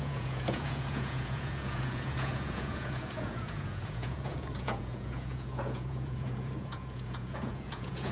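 Komatsu mini bulldozer's diesel engine running steadily, with scattered knocks; the engine note dips briefly about halfway through, then recovers.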